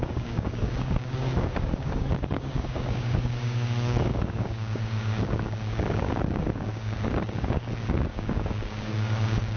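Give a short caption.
Quadcopter drone's electric motors and propellers buzzing steadily in flight, heard close up from its onboard camera, with wind noise on the microphone.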